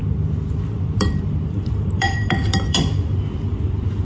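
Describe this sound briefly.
A metal spoon clinking against a ceramic bowl while tossing a dressed squid salad: about a dozen sharp, ringing clinks at irregular intervals, some in quick pairs and clusters.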